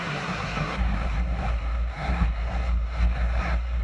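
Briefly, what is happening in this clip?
Wind rush and jet engine noise picked up by a camera under a Su-33 fighter's wing in low flight and landing.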